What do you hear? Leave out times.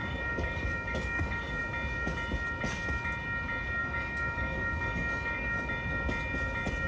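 Passenger train rolling along the track: steady rumble of wheels on rail with scattered clicks over the rail joints and a steady high whine held throughout.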